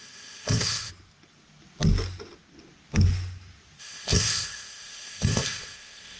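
Hammer blows at a steady pace, six sharp strikes a little over a second apart, each with a low thud, typical of driving a long bolt through a freshly augered hole in bridge timbers.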